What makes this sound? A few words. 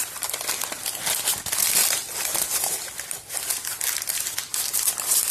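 baking paper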